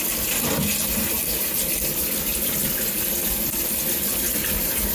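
Kitchen tap running steadily into the sink.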